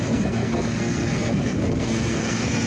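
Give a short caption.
Claas Jaguar self-propelled forage harvester running under load, picking up and chopping grass and blowing it into a silage trailer, mixed with the engine of the tractor pulling the trailer alongside. A steady machinery drone that grows louder as the machines come closer.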